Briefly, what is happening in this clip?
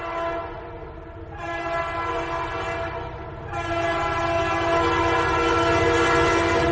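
Train horn sounding three long blasts.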